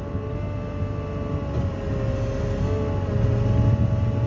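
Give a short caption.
Volvo EW160A wheeled excavator's diesel engine running steadily under hydraulic work, heard from inside the cab: a low rumble with a steady whine on top that bends slightly in pitch as the rotortilt and grapple are worked.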